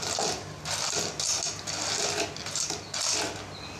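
Steel spoon scraping and clinking against a ceramic plate as fried gram-flour dahi bara pieces are pushed off it into a bowl of yogurt. The strokes are short and irregular, coming about once or twice a second.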